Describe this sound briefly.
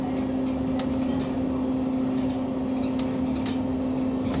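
Irisbus Citelis 18 articulated bus with an Iveco Cursor 8 natural-gas (CNG) engine running steadily, its hum holding one pitch.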